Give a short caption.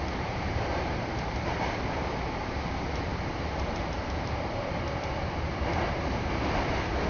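Subway train on the Tokyo Metro Yurakucho Line, heard from inside the car as it runs into a station and slows.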